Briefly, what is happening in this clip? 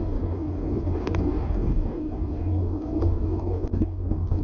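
Wind buffeting the microphone of a camera riding along on a road bike at race speed, a heavy low rumble over the hum of tyres on the path.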